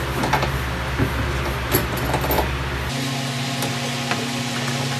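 A few light metallic clicks and knocks as a replacement rear shock absorber and its lower mounting bolt are worked into place by hand on a scooter, over a steady low hum whose tone changes about three seconds in.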